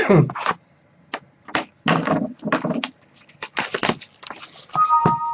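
Foil trading-card packs being torn open and the cards handled, a run of sharp crinkles and crackles.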